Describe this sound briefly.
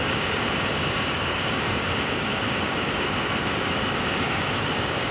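Ferry boat's engine running steadily while the boat is underway, a loud, even drone with no change in speed.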